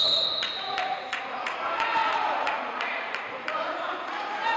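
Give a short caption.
Basketball game in a gym.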